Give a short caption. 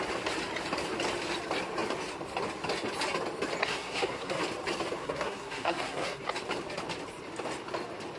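Passenger train rolling along, wheels clicking irregularly over the rail joints.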